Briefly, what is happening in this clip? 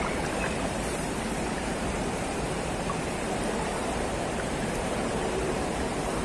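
Shallow river water running over a stony riffle: a steady, even rush of flowing water.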